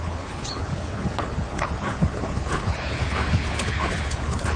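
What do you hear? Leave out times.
Haflinger horse trotting on grass under a rider: irregular hoofbeats as short knocks.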